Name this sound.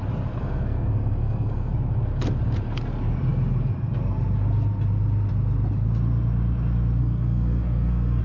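boat engine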